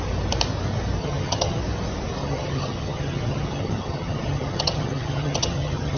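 Four faint computer mouse-button clicks over quiet room tone, each a quick double snap of press and release, spread unevenly over several seconds.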